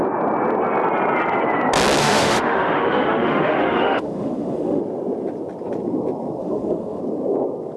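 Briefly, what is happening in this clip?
A-10 Thunderbolt II's two TF34 turbofan engines passing low, a steady rush with a whine that slides in pitch.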